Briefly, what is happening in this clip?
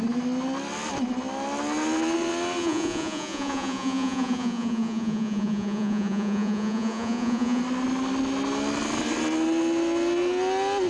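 Superbike engine heard from the rider's seat at racing speed. Its note climbs and falls over and over as the rider accelerates out of corners and slows into them, with quick drops in pitch at gear changes.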